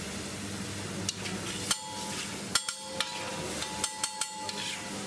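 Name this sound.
spatula on griddle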